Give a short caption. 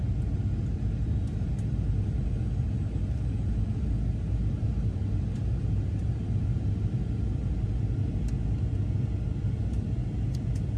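Cabin noise inside a Boeing 737-900ER airliner.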